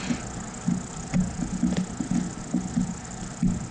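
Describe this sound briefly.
A small metal hand tool picking and scraping at a juniper bonsai's trunk, stripping bark to make a shari: irregular light taps and clicks.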